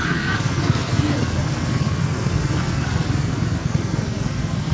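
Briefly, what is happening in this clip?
Steady low rumbling background noise.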